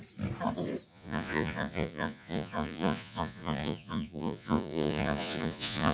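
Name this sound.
pig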